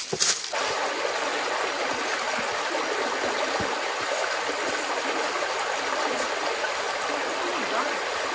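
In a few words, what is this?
creek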